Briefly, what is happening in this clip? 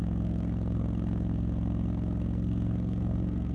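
Triumph Scrambler 1200 XC's parallel-twin engine, heard raw from the rider's seat.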